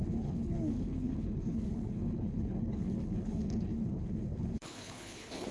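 Steady low road and engine rumble inside a moving car's cabin. It cuts off suddenly about four and a half seconds in, giving way to much quieter indoor room sound.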